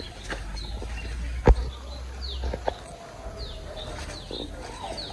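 Birds chirping over and over in short falling chirps, with one sharp knock about one and a half seconds in.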